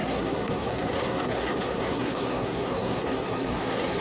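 Steady, quiet room noise with a few faint scattered taps and clicks.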